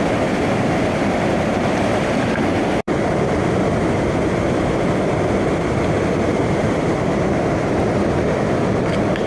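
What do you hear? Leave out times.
Swollen floodwater rushing and churning in whitewater past a bridge's piers: a loud, steady roar of water.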